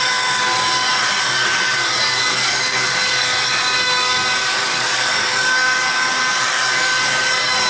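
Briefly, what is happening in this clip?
Snik 10 hp electric chainsaw mill sawing lengthwise through a pine beam: a steady high whine with several steady tones over the rasp of the chain in the wood.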